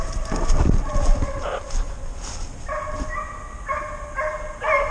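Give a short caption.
Deer hounds baying as they run a trail.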